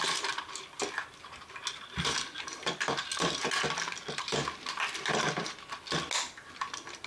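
Toy handcuffs being fumbled with by hand: irregular clinks and rattles of a metal chain and clacks of the plastic cuffs against the tabletop while the key is worked through the cuff's maze lock.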